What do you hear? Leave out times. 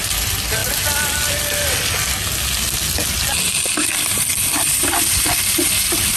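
Masala-coated chicken pieces sizzling steadily in an oiled pan.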